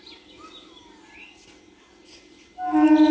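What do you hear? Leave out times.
Birds chirping over a faint steady hum.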